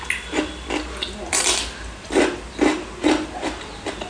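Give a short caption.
A person eating with her fingers close to the microphone.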